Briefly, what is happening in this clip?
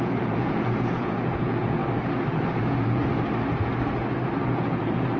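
Steady low hum with an even rushing noise that runs unchanged, like a running machine or fan in the room.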